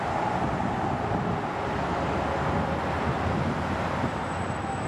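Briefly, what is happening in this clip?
Narrow-body jet airliner's engines running as it slows on the runway after landing, a steady rush of noise.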